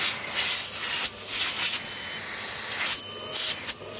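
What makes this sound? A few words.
vacuum cleaner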